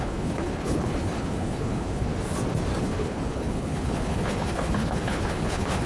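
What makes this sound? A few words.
pencil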